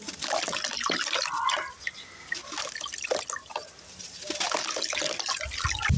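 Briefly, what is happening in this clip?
Dry sand-cement crumbled by hand, crunching, with grit and small lumps pouring and splashing into a tub of water in irregular bursts.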